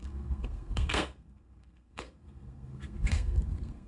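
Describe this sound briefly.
Hands working a plastic tube of effervescent vitamin tablets close to the microphone: crinkling, tearing and scratching of its wrapping and cap, with irregular sharp clicks and a few low bumps.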